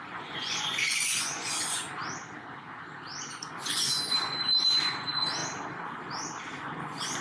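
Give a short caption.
Birds calling outdoors.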